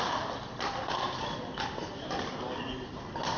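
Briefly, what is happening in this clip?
Badminton rackets striking shuttlecocks: sharp, irregular smacks, about eight of them, each echoing briefly in a large sports hall.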